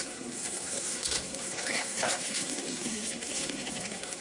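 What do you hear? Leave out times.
Spinning reel being cranked to bring in a hooked fish: a steady mechanical whirring, with a few sharp clicks or knocks against the boat.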